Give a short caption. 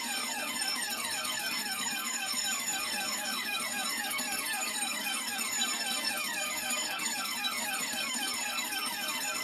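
Electric burglar alarm bell ringing continuously in a rapid, unbroken clatter, steady in level with no pauses.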